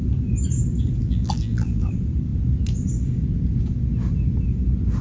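A steady low background rumble with a few short, high bird chirps and some faint clicks scattered through it.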